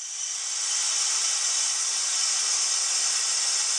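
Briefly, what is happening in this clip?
Hy800 "Corvette" hybrid rocket engine, burning HTPB with liquid oxygen, firing.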